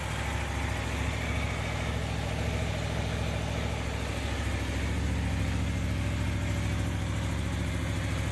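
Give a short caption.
Aprilia Tuono V4 1100 RR's 1077 cc V4 engine idling steadily just after a cold start, running smoothly with no ticks in the motor.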